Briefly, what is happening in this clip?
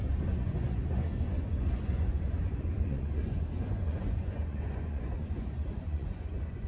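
Norfolk Southern freight train rolling past: a steady, heavy rumble with scattered clicks of wheels over the rails.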